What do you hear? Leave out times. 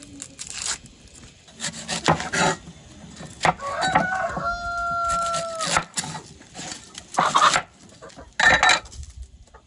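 Chickens clucking.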